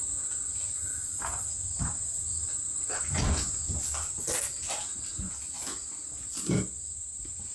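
Crickets chirring steadily at a high pitch, with a few scattered knocks and thumps; the loudest thump comes about three and a half seconds in.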